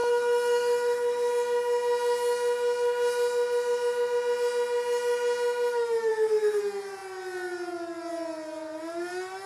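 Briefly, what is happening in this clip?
Sentry 16V1T-B mechanical outdoor warning siren sounding its attack signal.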